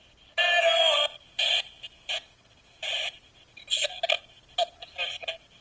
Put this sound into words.
Sound effects > Objects / House appliances
COMRadio-Blue Snowball Microphone, MCU Hand Turbine, Tuning, FM Band Nicholas Judy TDC
A hand turbine radio tuning. FM band.
band, Blue-brand, Blue-Snowball, fm, fm-band, hand, radio, tuning, turbine